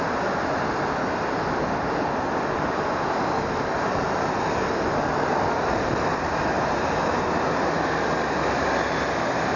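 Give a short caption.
Steady loud roar of jet aircraft turbine noise, with a thin high whine above it.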